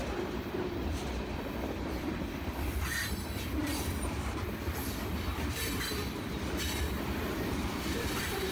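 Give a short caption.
Freight train's tank cars rolling past with a steady rumble and wheels clacking over rail joints.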